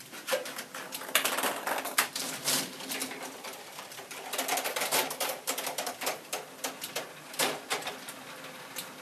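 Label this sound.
fruit machine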